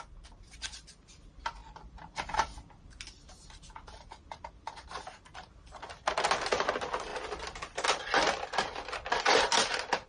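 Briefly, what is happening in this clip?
Hard plastic clicking and rattling as toy foam-dart blasters are handled and foam darts are pushed into a plastic magazine.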